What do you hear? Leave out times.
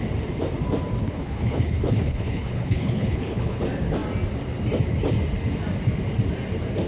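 Hauled, unpowered LNER Azuma (Class 801) coaches rolling past at low speed. There is a steady rumble with wheels clicking repeatedly over rail joints.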